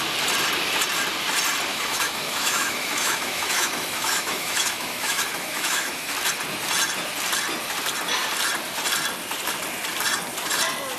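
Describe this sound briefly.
Orbital coil stretch-wrapping machine running.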